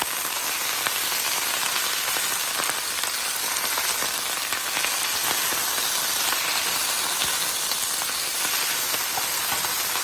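Leafy greens sizzling as they are stir-fried in a hot skillet, with a metal spoon tossing them and occasionally clicking against the pan. The sizzle cuts off abruptly about a second before the end.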